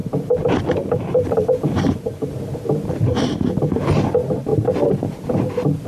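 Small waves slapping and lapping against a boat's hull, with many irregular small knocks and splashes.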